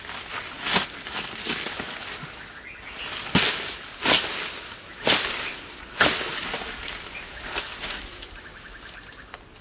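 Dry palm fibre and leaf litter being ripped and torn apart by hand: rustling with a series of sharp rips about a second apart, loudest through the middle, thinning out near the end.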